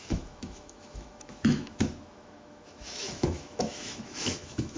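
Scattered thumps and knocks of a child's bare feet and body on a wood-look floor as she runs and crouches, with some rustling near the end.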